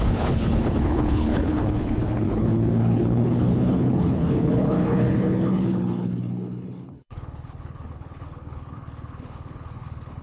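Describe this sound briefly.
Motorcycle engine and wind noise while riding.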